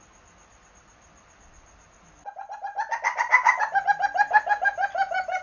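Civet mating call: a fast chattering run of pitched notes, about ten a second, that starts about two seconds in, peaks a second later and stops abruptly at the end. Before it, only a faint high pulsing trill.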